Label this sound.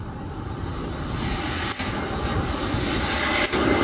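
jet airliner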